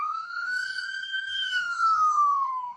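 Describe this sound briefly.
Police car siren sounding one slow wail.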